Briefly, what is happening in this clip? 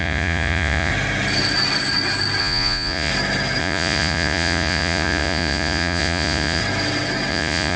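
Bench grinder running with a steady motor hum while the tip of an 8 mm stainless steel rod is ground to a point on its wheel.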